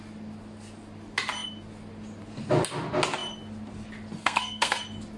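Xiangqi pieces clacking down on the board and the chess clock being tapped during a fast exchange of moves under time pressure: about five sharp clicks, two closely spaced pairs in the second half, over a low steady hum.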